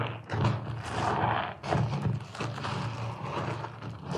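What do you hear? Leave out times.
A lather-soaked sponge being squeezed and kneaded by hand in a basin of thick white soap foam: wet squishing of foam and suds, coming in irregular surges.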